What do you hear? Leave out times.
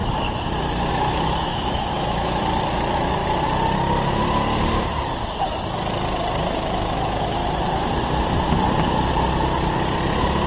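Go-kart engine heard on board, its pitch climbing steadily along the straights and falling away into the corners, over and over. A few brief high-pitched squeals come through along the way.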